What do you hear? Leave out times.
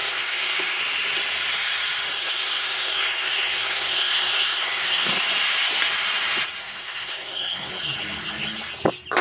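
Hand-held hair dryer blowing air into the emptied dustbin bay of a robot vacuum, a steady rushing hiss.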